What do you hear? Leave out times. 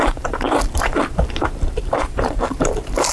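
Crunching bites and chewing of fried, cheese-filled sweet rice dough snacks (cheese balls and a mozzarella stick).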